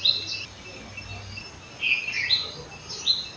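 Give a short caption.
Yellow-billed babblers calling: a busy run of short, high chirps and quick downward-sweeping notes.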